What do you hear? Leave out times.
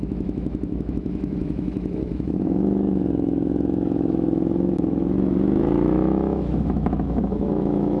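KTM 990 Super Duke's V-twin engine running under way.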